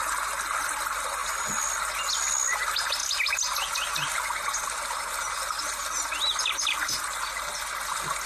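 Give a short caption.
Dough pieces frying in oil in a pan, a steady sizzle throughout. Over it, birds chirp and trill again and again.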